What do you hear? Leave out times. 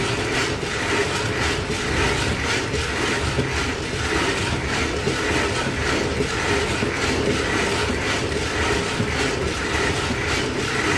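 Coffee beans tumbling inside a hand-cranked stainless steel roasting drum turning over a gas burner: a steady, dense rattle of many small clicks.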